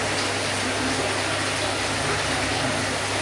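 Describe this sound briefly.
Aquarium running steadily: a constant rush of moving water from the tank's filtration, with a low steady hum from its pump motor.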